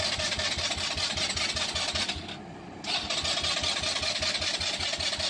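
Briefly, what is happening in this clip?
Electric starter cranking the 2018 Polaris Phoenix 200 ATV's single-cylinder engine in two attempts.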